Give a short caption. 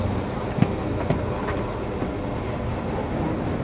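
Steady rush of wind and water with a low drone from a rigid inflatable boat's twin outboard motors running at speed.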